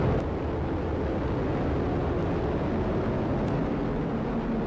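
Atlas V rocket's RD-180 main engine and two solid rocket boosters during liftoff and ascent, a steady deep rumbling noise.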